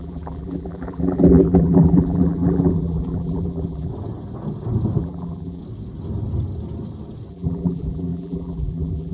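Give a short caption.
Thunder rolling over steady heavy rain.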